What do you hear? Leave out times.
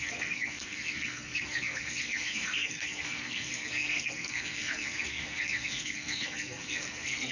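A large flock of broiler chickens in a poultry shed: a dense, continuous chatter of many overlapping chirps and clucks.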